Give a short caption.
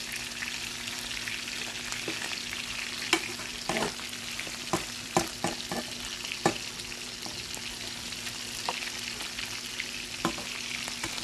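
Pieces of dried fish (bulad) sizzling steadily in hot oil in a frying pan, with scattered clicks and scrapes of a metal slotted spatula turning them.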